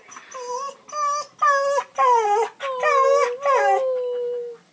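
Siberian husky whining and howling in a run of short, wavering cries that bend up and down in pitch. The run ends in one long drawn-out howl that trails off near the end.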